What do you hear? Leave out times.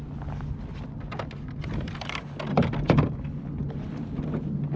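Irregular knocks and clicks of fishing gear handled on a plastic kayak.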